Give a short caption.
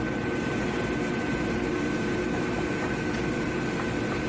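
Cincinnati Bickford radial arm drill running: a steady motor and gear hum with a high whine.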